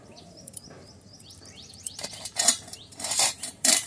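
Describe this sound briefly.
A steel plate clinking and scraping as banana flower florets are handled and cut over it.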